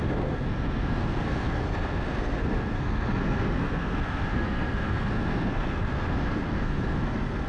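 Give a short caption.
Honda CG Titan 125 motorcycle's single-cylinder four-stroke engine running steadily at cruising speed on asphalt, mixed with wind over the microphone.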